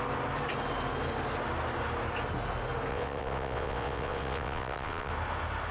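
A flatbed tow truck's engine running steadily, a low hum with a faint held tone, with a couple of light clicks.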